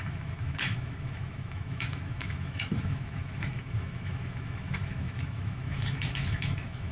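A small paperboard product box being handled and opened: a few sharp clicks and taps, the loudest about half a second in, then a short patch of cardboard rustling near the end. A steady low hum runs underneath.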